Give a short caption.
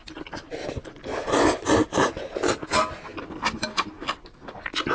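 Two people eating noodles in broth: irregular slurps and chewing, close up.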